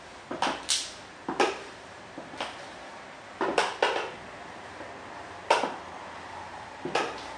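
Stiletto heels of pink high-heeled pumps clicking on a wood floor as a woman walks slowly. The sharp clicks come irregularly, some in quick pairs, with pauses between steps.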